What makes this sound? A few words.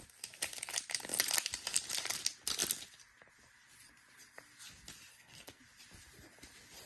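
booster pack wrapper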